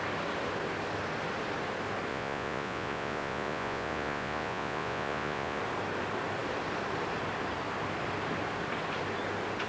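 Steady rushing noise of wind on a camcorder microphone as a British Rail Class 37 diesel locomotive approaches from a distance, its engine not clearly heard above the wind. A few faint clicks come near the end.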